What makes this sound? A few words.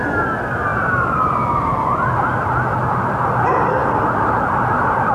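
siren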